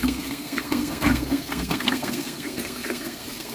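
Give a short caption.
Chickens clucking.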